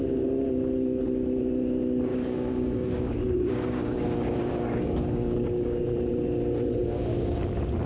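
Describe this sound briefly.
Motorcycle engine idling.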